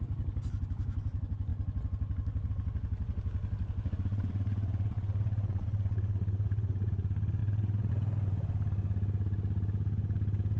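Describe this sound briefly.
ATV engine running steadily under throttle as the quad is ridden.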